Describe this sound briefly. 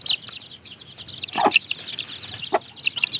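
Young kampung chickens peeping rapidly and continuously in high chirps.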